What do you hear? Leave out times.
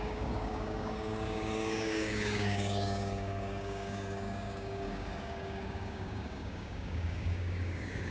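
Motor vehicles passing on a residential street, several in turn over a steady low traffic rumble.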